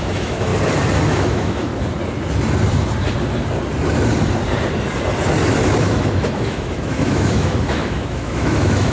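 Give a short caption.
Norfolk Southern freight train rolling past.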